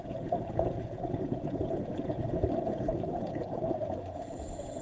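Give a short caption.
A scuba diver breathing through a regulator underwater.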